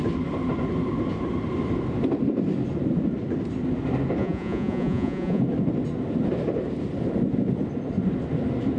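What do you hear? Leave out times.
Seibu Railway electric commuter train running at speed, heard from inside the car: a steady rumble of wheels on rail with occasional clacks over rail joints.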